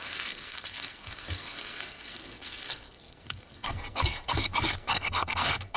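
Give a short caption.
A knife's spine scraped along a ferrocerium rod over a pile of wood shavings to light them.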